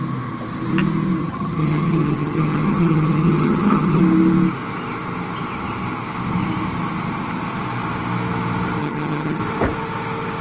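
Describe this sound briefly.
Nissan Xterra SUV engine revving as the truck crawls up a rutted dirt trail, its note rising and falling.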